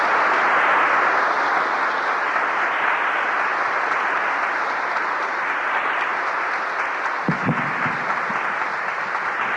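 Church congregation applauding steadily, welcoming Cardinal Paul-Émile Léger, easing off slightly near the end.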